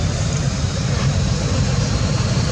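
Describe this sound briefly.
Steady low background rumble.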